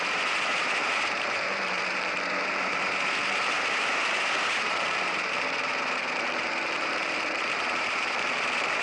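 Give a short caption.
KTM 1050 Adventure's V-twin engine running steadily under way, its pitch drifting slowly up and down with the revs, under constant wind and tyre noise from riding on the road.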